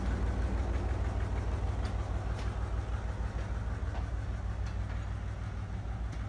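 A diesel-hauled passenger train pulling out: the coaches roll past at low speed with a steady low rumble and occasional sharp clicks, while the diesel-electric locomotive's engine slowly fades ahead.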